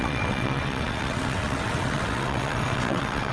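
Diesel engine of a semi tractor running steadily as it slowly pulls a loaded tri-axle end-dump trailer along the street, with a couple of light knocks.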